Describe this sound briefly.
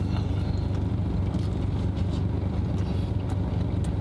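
A car engine idling, heard inside the cabin as a steady low hum.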